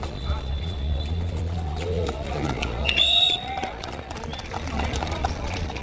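A referee's whistle blown once, short and loud, about three seconds in, over shouting voices of players and spectators at a kabaddi match.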